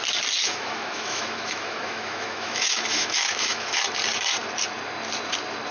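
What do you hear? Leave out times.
Kitchen shears snipping through a sheet of dried nori seaweed.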